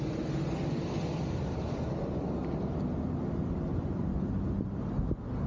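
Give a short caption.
Road and traffic noise from a car driving along a busy city street: steady tyre and engine rumble.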